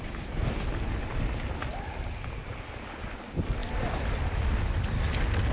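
Mountain bike rolling fast down dirt singletrack, with wind buffeting the camera microphone, tyre noise on the dirt and scattered clicks and rattles from the bike. The rush grows louder a little past halfway as the speed picks up.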